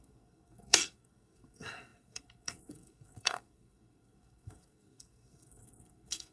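Sharp plastic snaps and clicks as the clip-together plastic shell of an EasyAcc 5000mAh power bank is pried apart with a plastic pry tool and handled on a desk. The loudest snap comes about half a second in, followed by a short scrape and a run of smaller clicks, with two more snaps later.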